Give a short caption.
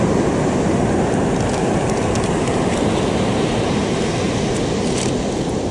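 Heavy ocean surf breaking, a loud steady rush of noise, with wind on the microphone.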